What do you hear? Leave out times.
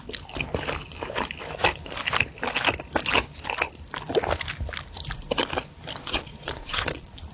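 Close-miked eating of spicy flat rice noodles (seblak kwetiau).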